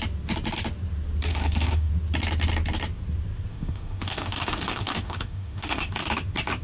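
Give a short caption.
Newmen GM326 mechanical keyboard being typed on: quick runs of keystrokes and spacebar taps.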